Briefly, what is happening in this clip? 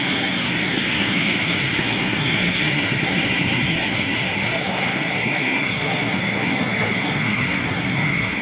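Cessna 550 Citation II business jet taxiing.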